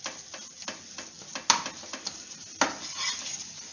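A spatula stirring and scraping a thick coconut laddu mixture round a nonstick kadhai, with a light sizzle underneath and two sharper strokes of the spatula on the pan near the middle. The mixture has cooked down to a dough that leaves the sides of the pan, the sign that it is ready.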